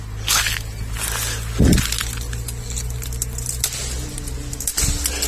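A dry strawberry tree branch poked up through leafy foliage, with a low thump about one and a half seconds in and then two sharp cracks near the end as the brittle wood snaps into pieces.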